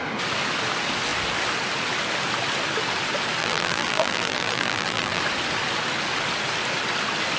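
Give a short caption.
Small shallow stream running over rocks: a steady rush of flowing water that shifts in tone a few times.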